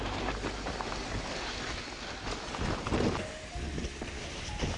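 Wind buffeting a helmet-camera microphone over the rolling rumble and rattle of a mountain bike riding down a dirt trail.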